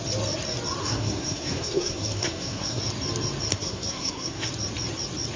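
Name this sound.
frying oil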